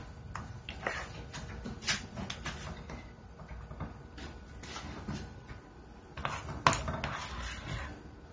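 Spatula scooping thick hot-process soap out of a crock pot and spreading it into a loaf mold: soft scrapes and irregular clicks of the spatula against the crock, with two louder knocks, near 2 seconds in and about 6.7 seconds in.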